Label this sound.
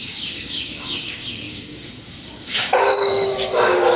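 dog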